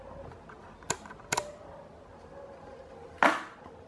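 Handling noise from fan parts being worked off-picture: two sharp clicks about a second apart, then a louder, short rustling rush near the end.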